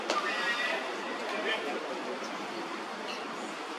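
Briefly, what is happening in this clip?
Ballpark crowd chatter throughout.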